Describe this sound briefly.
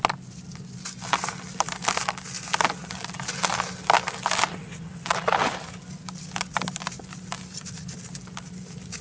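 Hands crushing and crumbling soft chunks of dry red dirt in a plastic bucket: irregular gritty crunches and crackles as the clumps break apart and the powder trickles down.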